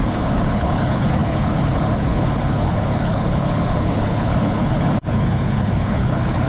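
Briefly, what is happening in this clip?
Small motorcycle's engine running steadily while riding, with an even rush of road noise.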